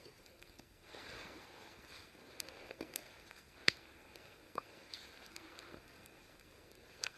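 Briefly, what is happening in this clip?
Wood campfire crackling with a faint hiss and scattered sharp pops and clicks.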